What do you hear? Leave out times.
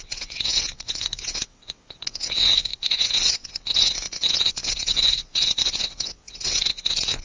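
Close-miked ASMR trigger sounds.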